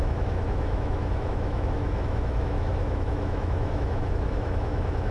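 Steady low rumble inside a semi-truck cab cruising at highway speed: the diesel engine's drone mixed with road noise, unchanging throughout.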